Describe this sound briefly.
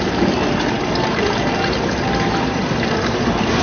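Steady rushing, water-like noise, even and unbroken throughout.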